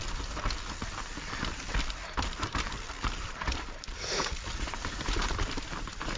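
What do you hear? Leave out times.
Mountain bike riding down a snowy trail: a steady rush of tyre and riding noise with a low rumble, broken by many irregular knocks and clatters as the bike goes over bumps.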